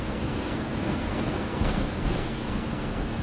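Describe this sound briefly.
NYC subway Q train running along the rails, heard from inside the car: a loud, steady rumble of the wheels and car as the train moves into an underground station.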